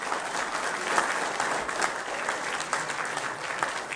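Audience applauding: many hands clapping together in a dense patter that starts at once and thins to a few separate claps near the end.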